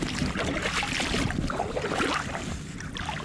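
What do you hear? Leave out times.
Irregular rustling and handling noise from a person's clothing and movements.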